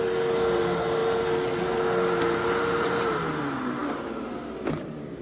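Fantom Fury Special Edition Plus upright vacuum running with a steady whine, then switched off about three seconds in: the motor winds down in a falling whine. A single click follows near the end.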